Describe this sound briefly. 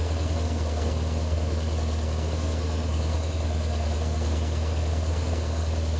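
Cold start of a 1980 Porsche 928's V8.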